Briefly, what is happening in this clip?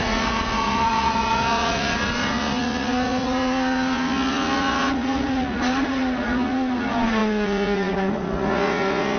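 Engine of a stripped-out Honda Civic race car heard from inside the cabin, running hard at high revs on track. Its pitch climbs steadily under acceleration and drops at each gear change.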